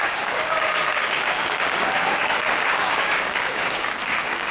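Crowd applauding: dense, steady clapping with a few faint voices among the clappers.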